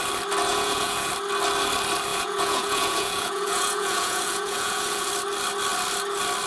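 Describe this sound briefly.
BURT wood lathe running while a turning gouge cuts a spinning wooden blank: a continuous cutting noise over the lathe's steady motor hum.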